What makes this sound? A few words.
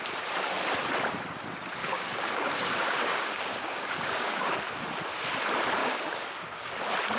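sea waves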